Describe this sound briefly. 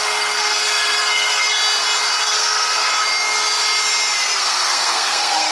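Handheld fixed-base router running at full speed, its bit cutting a decorative profile along the edge of a wooden sign.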